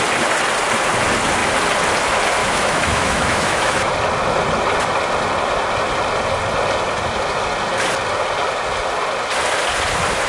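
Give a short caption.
Heavy rain pouring steadily onto trees, leaves and grass, an even hiss throughout.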